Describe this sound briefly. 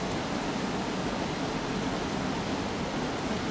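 Mountain river rushing over rapids and small cascades in a rocky gorge: a steady, unbroken rush of water.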